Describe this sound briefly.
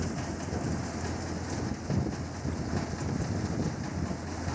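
Tractor-driven multi-crop thresher running steadily while threshing mung bean plants. A loud, even mechanical din with a dense hiss of crop and seed passing through the machine sits over a steady low engine hum.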